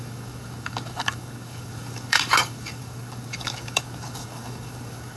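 Small plastic clicks and taps from hands handling a miniature toy espresso machine and its removable top, with the sharpest pair of clicks about two seconds in, over a faint low steady hum.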